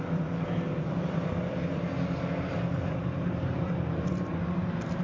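Engines of several small race cars running hard on track, blending into a steady, loud drone that shifts only slightly in pitch.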